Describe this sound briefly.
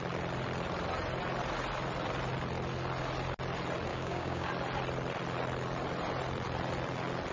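Small ferry boat's engine running steadily, heard from inside the cabin as a constant low hum under a wash of water and wind noise.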